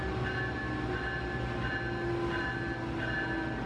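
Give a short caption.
Amtrak GE P42DC diesel locomotive idling at the platform: a steady low engine hum with a high tone that pulses on and off over and over.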